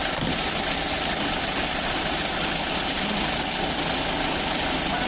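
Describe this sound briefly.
A vehicle engine idling steadily under indistinct voices.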